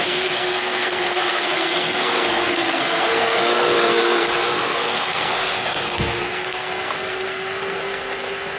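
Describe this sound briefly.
KATO N-gauge model trains running past on the track, their motors humming over the rattle of wheels on the rails.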